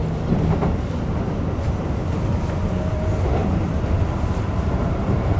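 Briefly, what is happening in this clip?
Keikyu New 1000 series electric train running, heard from inside the car: its Toyo IGBT-VVVF inverter and traction motors whine in a rising pitch as the train gathers speed, over a steady rumble from the wheels and bogies. A few knocks come as the wheels cross rail joints.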